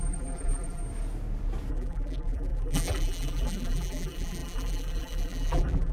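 Diesel railcar standing with its DMF14HZ engine idling in a steady low drone. About two and a half seconds in, compressed air hisses for about three seconds and ends in a sharp clunk, as the car's air-operated doors work.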